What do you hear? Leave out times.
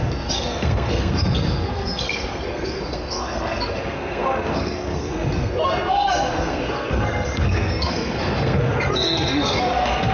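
Basketball being dribbled on a gym's hardwood court, the bounces coming in runs, with shouts and voices echoing around the hall.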